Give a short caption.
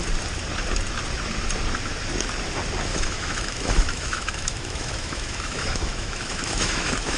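Mountain bike descending a dirt forest trail: tyres rolling and crunching over soil and roots under a steady rushing noise.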